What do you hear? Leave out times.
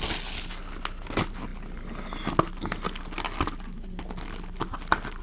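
Plastic shrink-wrap crinkling and tearing as a sealed card box is unwrapped, with many small clicks and knocks of cardboard and foil card packs being handled.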